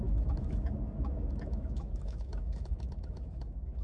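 Pickup truck driving, heard from inside the cab: a steady low rumble of engine and road, with small rattles and clicks scattered through it.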